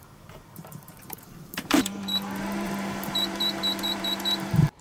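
Microwave oven: faint clinks as a bowl is set on the turntable, then the door shuts with a loud click about two seconds in. A steady hum follows, with a quick run of keypad beeps near the end, and the hum stops abruptly with a thump.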